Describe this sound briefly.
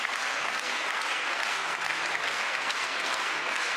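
Audience applauding: a long, even round of dense clapping that holds at one level.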